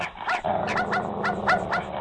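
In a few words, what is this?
dog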